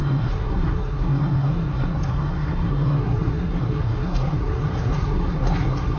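Car driving, with a steady low rumble from the engine and road.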